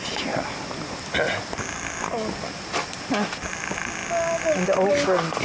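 A wood fire crackling softly, with scattered small clicks and pops. Faint, brief voice-like sounds come and go in the background.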